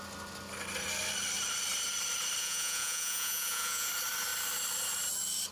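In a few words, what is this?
power saw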